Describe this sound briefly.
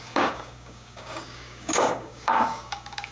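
Light metal clicks and taps of a 2.5-inch hole saw being unscrewed and taken off its pin-lock arbor by hand.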